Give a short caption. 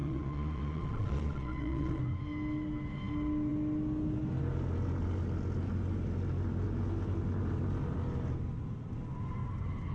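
BMW E90 325i's straight-six engine pulling hard, heard from inside the cabin through the automatic gearbox's gears.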